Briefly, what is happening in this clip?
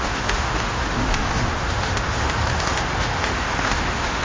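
Steady light rain with a soft hiss, and scattered individual drops ticking sharply here and there.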